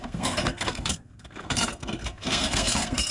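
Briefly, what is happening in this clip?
Small metal odds and ends (bottle openers, cutlery, a wire toast rack) clinking, rattling and scraping against each other in a cardboard box as hands rummage through them, with irregular clatters and rustling.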